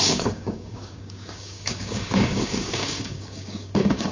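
Cardboard laptop box being handled: a brief scraping rustle, then a single sharp knock about two seconds in and a couple of lighter taps near the end, over a faint steady low hum.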